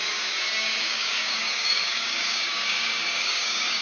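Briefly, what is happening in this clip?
Electric rotary polisher running steadily with a foam pad buffing car paint, a constant motor whine with no change in speed.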